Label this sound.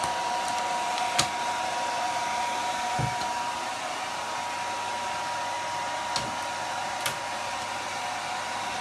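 hair dryer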